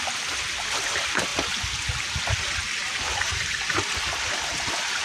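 Stream water running steadily, with a few faint knocks, the sharpest about one and a half seconds in.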